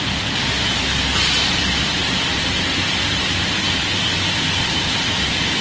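Industrial conveyor microwave dryer running: a steady mechanical whir with a low hum and a thin, steady high whine over it.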